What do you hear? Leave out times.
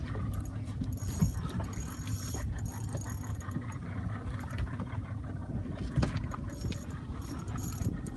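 Fishing reel working under heavy load as a hooked shark is fought toward the boat, its gears clicking and whirring, over a steady low rumble.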